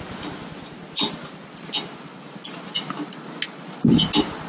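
Brake pad and its metal spring clips being fitted into the front brake caliper bracket: scattered light metallic clicks and taps, with a louder pair of knocks near the end.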